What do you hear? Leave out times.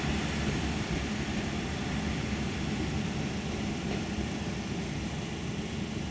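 Chiltern Railways diesel multiple unit passing through the station.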